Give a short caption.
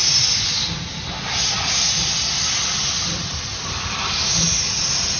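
Steam locomotive Myron H letting off steam.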